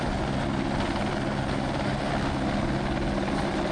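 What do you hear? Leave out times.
Eurocopter AS350 Écureuil helicopter hovering close by, its turbine and rotor giving a loud, steady drone.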